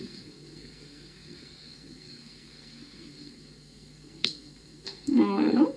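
Small sharp clicks of diamond-painting work: a single loud click about four seconds in and a few fainter ones, over a faint background. A brief burst of voice comes near the end.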